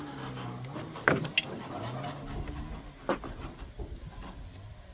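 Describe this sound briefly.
Mechanical sounds from the rigging of a large lake lift net being hauled: a low whine that rises in pitch and holds, in short spells, with several sharp knocks and clacks.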